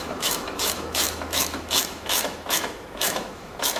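Ratcheting T-handle driver clicking in about ten short bursts, one for each back-stroke, roughly every 0.4 s, spacing out a little near the end, as a bolt is tightened by hand.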